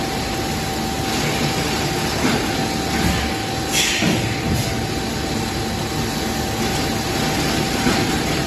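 Plastic cup thermoforming machine running steadily, with a constant mechanical hum, a faint steady whine, and short sharp hisses every few seconds. The clearest hisses come about four seconds in and near the end.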